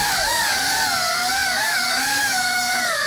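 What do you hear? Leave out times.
GEPRC CineLog 35 ducted FPV quadcopter's brushless motors and propellers whining in fast flight, the pitch swooping up and down continually with the throttle.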